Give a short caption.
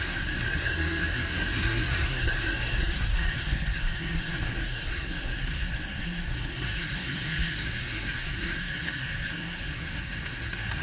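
Orcal Astor 125 motorcycle's single-cylinder engine running under way, its pitch rising and falling in steps.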